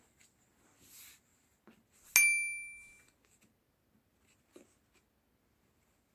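A single sharp clink about two seconds in, ringing with several high tones and fading over about a second, like a hard object knocked against metal or glass during play with kinetic sand toys. Around it are faint, soft handling sounds and small ticks.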